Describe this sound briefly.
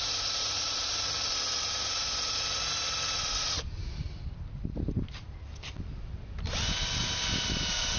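Foster FK 38-21 21V cordless drill running with its bit grinding into hard, dry wood.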